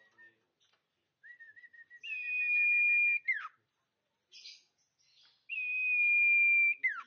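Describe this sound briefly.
Caged sirtu songbird singing long drawn-out whistles.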